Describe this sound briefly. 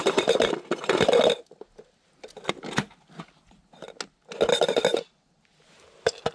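Popcorn kernels popping inside a lidded metal camp pot: scattered sharp pops.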